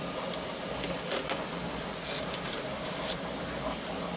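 Two sharp clicks a fraction of a second apart, about one and a half seconds in, then a few faint ticks: a stack of small disc magnets snapping together as it is handled. A steady fan hum runs underneath.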